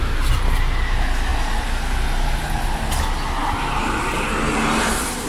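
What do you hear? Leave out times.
A car driving past on a rain-wet street, its tyres hissing through the water, over steady rain.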